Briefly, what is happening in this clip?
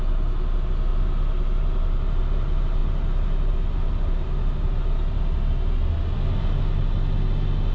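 International MaxxForce DT inline-six turbodiesel of a school bus pulling on the road, with a faint high whine riding on the engine note.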